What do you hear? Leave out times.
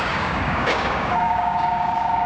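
Kitakyushu Monorail train running on its rubber tyres, a steady rumble of running noise heard from inside the car.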